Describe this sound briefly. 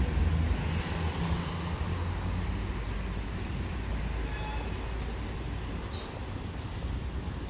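Street traffic.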